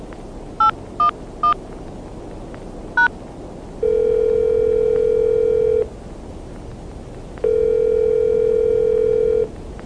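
Phone keypad: four short beeps as a number is dialled, then the ringing tone of the call going through, sounding twice for about two seconds each, over a faint low hiss.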